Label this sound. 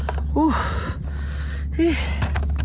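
breathing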